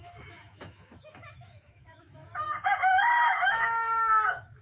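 A rooster crowing once, a single pitched call of about two seconds heard about halfway through.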